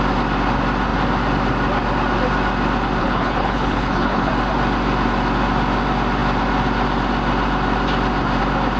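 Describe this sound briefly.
A steady, unchanging engine drone, like a motor running at constant speed.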